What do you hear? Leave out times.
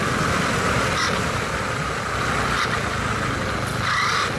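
Electric motor and gearbox of a WLToys 12428 RC truck whining as it drives over asphalt, with the whine rising and falling as the throttle changes and cutting briefly a few times as the throttle is lifted, over steady tyre rumble.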